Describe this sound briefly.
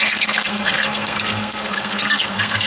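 Close-miked chewing and mouth sounds of someone eating grilled pork belly with rice and pickled radish: quick, irregular, crackly, wet bites, with a faint steady hum underneath.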